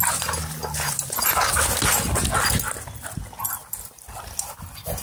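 Dogs play-fighting: low growling and scuffling paws on dirt, with a dog's whimper. It is louder in the first half and dies down after about three seconds.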